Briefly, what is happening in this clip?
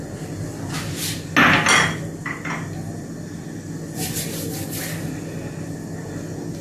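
A few knocks and clatters of kitchenware being handled.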